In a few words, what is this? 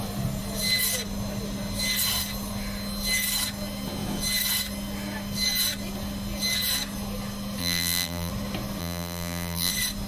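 band saw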